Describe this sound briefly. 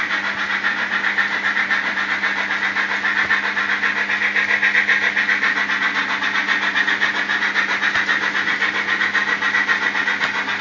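HO-scale model steam locomotive and passenger coaches running on the track: a steady rolling rattle of small wheels on rail over a constant motor hum.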